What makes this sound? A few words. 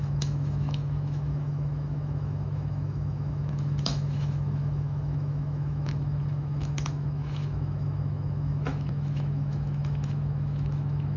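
LEGO bricks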